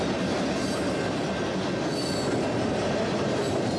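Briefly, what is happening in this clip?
Freight train cars, mostly loaded centerbeam lumber flatcars, rolling steadily past: a continuous loud noise of steel wheels on the rails.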